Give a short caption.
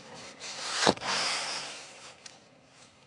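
Footsteps and small knocks and rustles of someone arriving at a lectern microphone.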